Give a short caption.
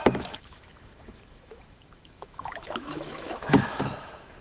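A small Eastern cod splashing at the surface beside a canoe as it is reeled in on a spinning outfit.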